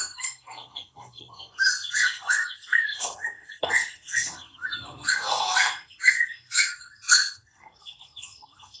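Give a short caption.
High-pitched animal chirps or squeaks in quick runs of four to six, coming in several groups with short pauses between. A low hum sounds briefly under the first run.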